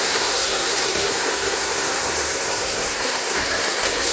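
Wine from the marinade poured into a hot pot of browned lamb shanks, hissing and sizzling steadily as it deglazes the pan.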